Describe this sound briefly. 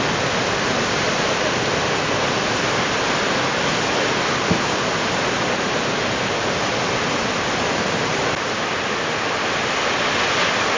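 Heavy storm surf breaking and churning against rocks, a steady rush of crashing water noise.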